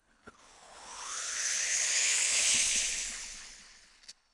to make this one, I just had to inhale loudly
riser, one-shot, wind, air, inhale